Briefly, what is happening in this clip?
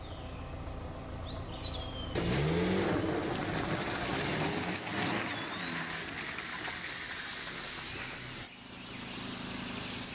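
A van's engine running low.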